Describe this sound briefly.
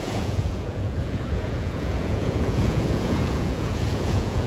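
Small waves breaking and washing up on a sandy beach.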